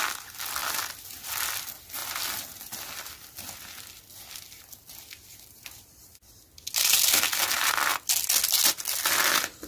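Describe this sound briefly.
Dry, starch-coated soap roses and chips crushed and crumbled by hand: crisp crunching squeezes in quick succession.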